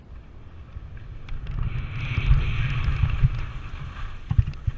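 Skis scraping and sliding on steep snow, building up about a second in and loudest in the middle, with wind buffeting the microphone and a few sharp knocks near the end.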